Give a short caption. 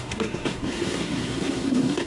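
Ballpoint pen tip scratching and poking through packing tape on a cardboard box.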